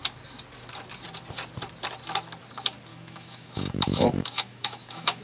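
Small scattered clicks and ticks of a plastic propeller and a small wrench being handled while the nut holding the propeller on a drone motor is tightened. A short, louder low sound comes about three and a half seconds in.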